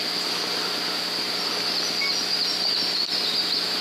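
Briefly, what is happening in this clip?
Steady high-pitched drone of insects.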